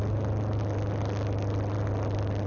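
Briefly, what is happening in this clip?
Motorcycle engine running at a steady cruising speed.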